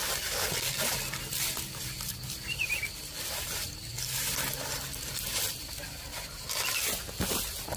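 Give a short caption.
Dry banana leaves and fibre rustling, crackling and tearing in irregular bursts as banana bunches are handled and someone shifts about on the dry leaf litter.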